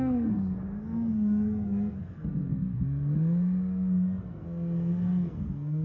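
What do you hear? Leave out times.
Snowmobile engine revving up and down as the throttle is worked while the sled ploughs through deep powder.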